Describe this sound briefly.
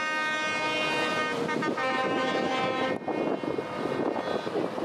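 Heavy trucks' diesel engines running as they pull past one after another, punctuated by truck air horns.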